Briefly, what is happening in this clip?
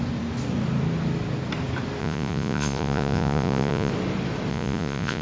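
Steady low rumble of vehicle engines in the street, with about five sharp metallic clicks spread through it from hand work on the exposed rocker arms of a truck diesel.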